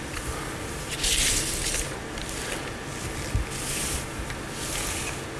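Plastic navigation triangles sliding and scraping across a paper nautical chart in several short strokes, the longest about a second in.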